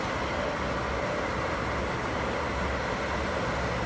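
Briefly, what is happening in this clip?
Steady rumble of diesel trains standing at a station, engines idling.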